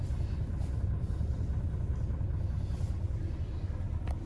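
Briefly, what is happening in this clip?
Scania S450's 13-litre straight-six diesel idling steadily in neutral, a low, even rumble heard from inside the cab, with a few light clicks.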